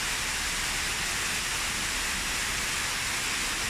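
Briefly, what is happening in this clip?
Artificial waterfall pouring down a rock face close by: a steady, loud rushing hiss of falling water.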